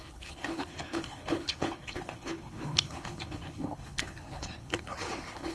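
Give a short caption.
Close-up eating by hand: wet chewing and mouth smacking on rice and chicken liver curry, with crisp bites of raw cucumber and fingers squishing rice against steel plates, in irregular clicks and crackles.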